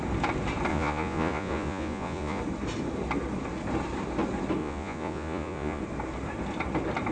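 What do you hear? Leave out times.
Narrow gauge steam train running along the track: a steady, loud rumble of wheels on the rails with scattered clicks from the rail joints.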